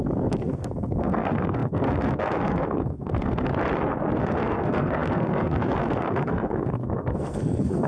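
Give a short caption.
Strong wind buffeting the microphone: a steady rush with rapid flutters and gusts throughout.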